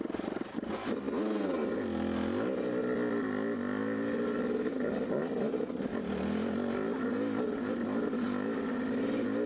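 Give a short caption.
Dirt bike engine running hard up a trail, its pitch rising and falling again and again with the throttle.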